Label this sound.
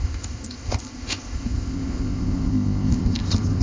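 dog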